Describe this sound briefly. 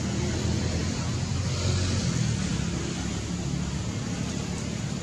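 Steady low outdoor rumble with an even hiss over it, with no distinct animal calls.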